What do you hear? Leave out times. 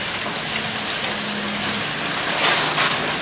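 Steady rain falling.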